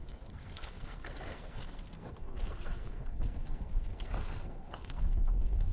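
Wind rumbling on the microphone, heavier from about four and a half seconds in, with light splashing as a hooked red drum thrashes at the water's surface beside a kayak.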